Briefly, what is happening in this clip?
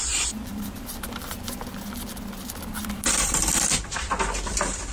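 Paper handling close up: pages of a thick planner rustling and being turned, and a felt-tip marker writing on paper, in many small irregular rustles and scrapes.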